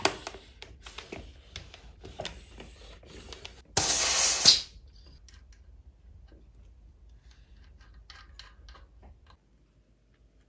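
Clicks of a floor pump head being handled on a bicycle tyre valve, then a loud hiss of escaping air about three and a half seconds in, lasting about a second, as the pump head is released from the valve. Faint small ticks follow.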